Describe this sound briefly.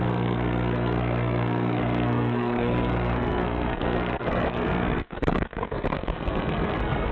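FPV quadcopter's brushless motors and propellers, heard from the craft itself.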